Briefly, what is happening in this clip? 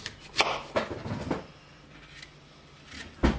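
Kitchen knife cutting up an apple over a plastic cutting board: irregular clicks and knocks of knife, fruit and board.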